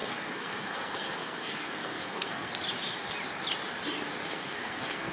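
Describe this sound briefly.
Small birds chirping now and then, short high chirps over a quiet, steady outdoor background hiss.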